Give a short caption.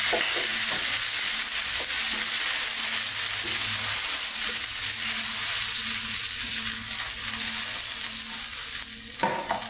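Chicken legs frying in hot oil in a pan: a steady sizzling hiss, with a few short clicks of a utensil against the pan as the browned pieces are lifted out.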